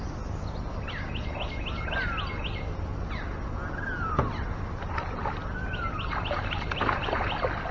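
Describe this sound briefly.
Birds calling in swampy woodland.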